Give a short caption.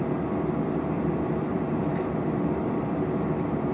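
Steady running noise heard inside a moving electric passenger train carriage: wheels on the rails and the hum of the train in motion.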